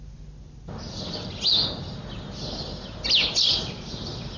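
Birds chirping over a faint outdoor ambience that starts about a second in: one short high chirp, then two quick chirps a little later.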